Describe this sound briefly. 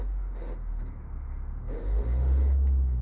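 Car driving in city traffic, heard from inside the cabin: steady low engine and road rumble that swells and eases with speed.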